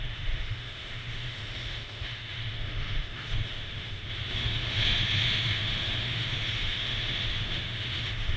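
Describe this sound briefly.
Snowboard sliding and carving down a snow slope: a steady scraping hiss of the board on snow, swelling louder on a couple of turns, mixed with wind rushing over the microphone.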